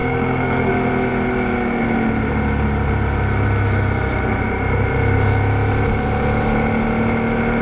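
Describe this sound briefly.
Ducati Multistrada motorcycle engine heard from on board while riding.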